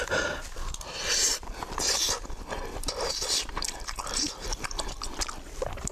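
Close-miked chewing and lip-smacking of spicy rice, with a metal spoon scraping and scooping in the plastic tray of a self-heating hotpot.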